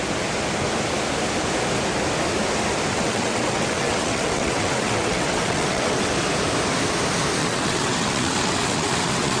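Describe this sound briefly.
Steady rushing roar of a river waterfall's whitewater, growing gradually louder.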